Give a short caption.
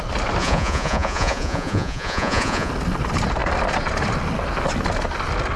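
Downhill mountain bike ride on a dirt forest trail: wind rushing over the microphone and knobby tyres rolling over packed dirt and dry leaves, a steady loud rushing that dips briefly now and then.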